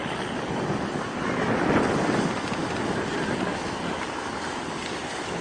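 Wind buffeting the microphone over open harbour water, a steady rushing noise that swells briefly about two seconds in.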